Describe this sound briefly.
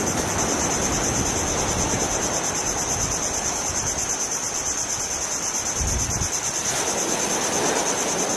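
Small waves breaking and washing up on a sandy beach, with wind on the microphone.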